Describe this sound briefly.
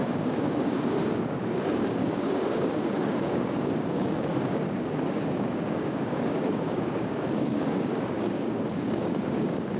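Steady wind buffeting the microphone of a mountain bike's camera during a fast descent, over the rolling rumble of knobby tyres on a packed-snow trail with scattered small knocks from bumps.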